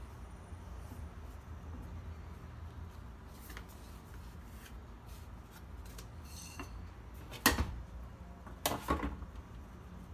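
A metal baking sheet is set down on a countertop with a sharp clank about three-quarters of the way in, then rattles again briefly about a second later. A low steady hum runs underneath.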